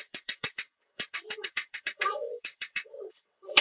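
Light, rapid clicking and tapping of a spoon against tiny metal bowls as batter is scraped from one bowl into another: two quick runs of clicks, then one sharper knock near the end.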